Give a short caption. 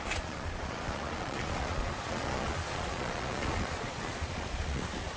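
Wind and rushing water aboard an F31 trimaran sailing fast in a strong breeze, a steady noise that starts after a moment of silence.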